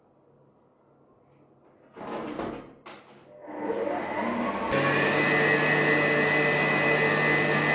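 Electric stand mixer with a wire whisk beating cake batter in a steel bowl. Its motor starts about three and a half seconds in, rises in pitch as it speeds up, steps up to a loud steady high-speed run with a high whine, then stops abruptly near the end.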